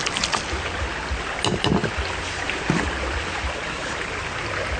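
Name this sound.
mortar and pestle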